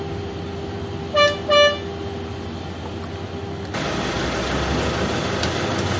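Two short beeps about half a second apart over a steady low hum. About four seconds in, a louder rough noise joins the hum.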